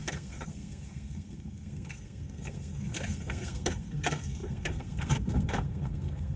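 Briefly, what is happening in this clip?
Car cabin noise on a rough dirt track: a steady low rumble of engine and tyres, with scattered short knocks and rattles as the car goes over bumps.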